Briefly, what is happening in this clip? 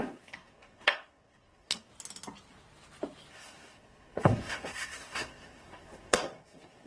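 Metal hand tools clinking and knocking against the aluminium case of a Ford 5R55S automatic transmission in irregular sharp strokes, as a socket and long extension are fitted to the extension-housing bolts.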